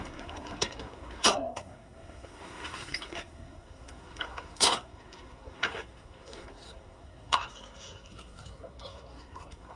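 Sharp clanks and clinks of rusty steel agricultural machinery parts being knocked apart and handled in a bench vise. There are about five separate strikes, the loudest about 1.5 and 4.5 seconds in, and one rings briefly.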